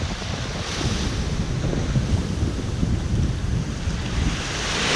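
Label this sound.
ocean waves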